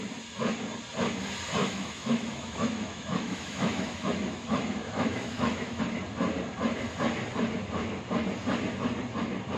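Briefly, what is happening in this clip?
Heritage steam train hissing steadily as its maroon coaches pass.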